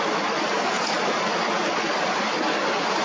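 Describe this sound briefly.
Steady rushing of a waterfall, an even wash of falling water.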